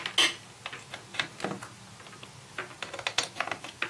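Plastic clicks and taps of a temperature probe's plug being pushed into the input jacks of a Zotek ZT111 palm-size multimeter, while the meter is handled on the table: two sharper clicks right at the start, then a run of small light clicks.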